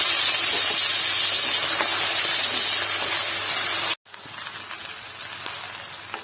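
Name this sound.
frying food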